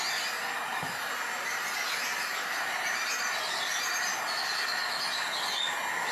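Handheld electric dryer blowing a steady stream of air over freshly painted wood to dry the paint, with a continuous even whoosh.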